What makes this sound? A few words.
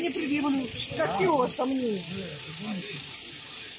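voice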